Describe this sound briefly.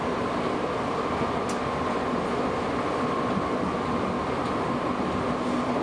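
Kintetsu Minami-Osaka Line train running, heard from inside the passenger car: a steady rumble of wheels on rail with a faint steady hum and a few light clicks.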